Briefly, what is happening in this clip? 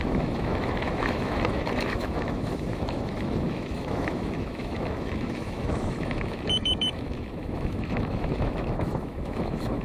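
Wind buffeting a handlebar-mounted camera's microphone over the rumble and rattle of a mountain bike rolling along a dirt track.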